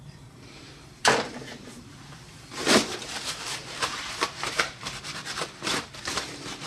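Tools and small parts handled on a workbench: a single sharp click about a second in, then from about three seconds in a busy run of irregular clicks, knocks and rubbing.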